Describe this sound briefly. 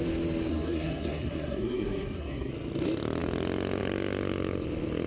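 Yamaha Raptor ATV engine running under steady throttle while riding on sand.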